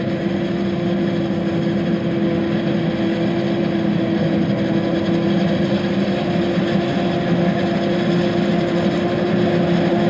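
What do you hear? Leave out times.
A John Deere tractor's diesel engine running steadily under load as its front loader pushes chopped corn silage.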